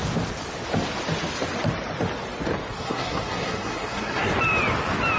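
Steady wash of sea and wind around a wooden sailing ship, with scattered light creaks and knocks. Near the end come three short, high, falling squeaks.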